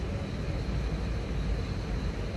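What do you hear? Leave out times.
Steady low rumble of idling or passing motor vehicles with outdoor street noise.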